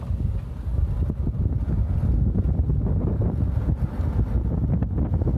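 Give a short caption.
Golf cart riding along.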